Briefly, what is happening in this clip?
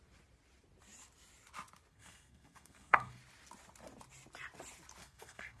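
Pug puppy playing with an empty plastic bottle: irregular bursts of crackling and scuffling as the bottle is batted about the floor.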